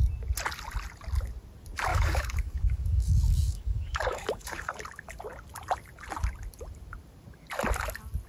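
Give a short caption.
Water sloshing and splashing in short, irregular bursts, over low rumbling on the microphone.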